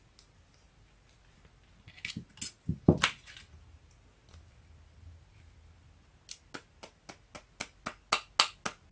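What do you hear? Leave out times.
Light, rapid tapping on the spindle and ball bearings of a Sony EDV-5000 VCR head drum, seating the bearing in the drum.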